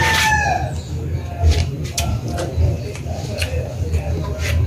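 A rooster crowing, its call trailing off with a falling note within the first second. Then a few scattered soft clicks and smacks of someone chewing food.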